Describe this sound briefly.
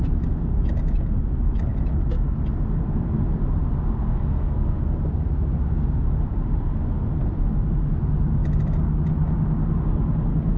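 Steady road and engine rumble of a car driving on a freeway, heard from inside the cabin, with a few small clicks here and there.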